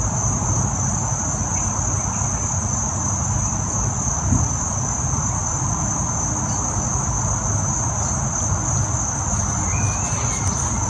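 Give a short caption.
Steady high-pitched chorus of insects singing in the grass and trees, one continuous unbroken trill, over a low steady rumble.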